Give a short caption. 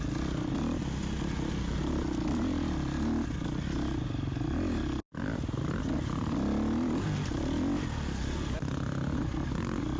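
Dirt bike engine running continuously on an enduro ride, its pitch rising and falling as the throttle opens and closes.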